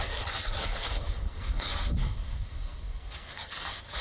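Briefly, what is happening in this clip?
Palette knife scraping wet oil paint off a stretched canvas: a run of short, irregular scrapes.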